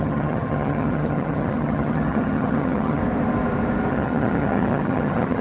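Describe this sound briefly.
Fortschritt E-516B combine harvester running, a steady mechanical drone of engine and threshing machinery.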